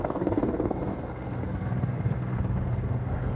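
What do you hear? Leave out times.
Firefighting helicopter in flight, its rotor and engines giving a steady hum.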